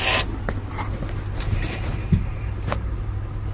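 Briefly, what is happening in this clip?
Utility knives and a pair of scissors being handled and set down on a cloth-covered table.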